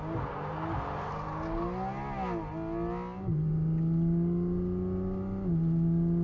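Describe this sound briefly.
Porsche 718 Cayman GT4 RS's naturally aspirated flat-six pulling hard through the gears at full throttle, each upshift a brief dip in pitch before the note climbs again.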